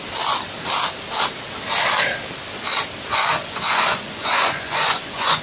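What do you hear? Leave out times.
Soft brush sweeping over freshly laid gold metal leaf, brushing off the loose excess.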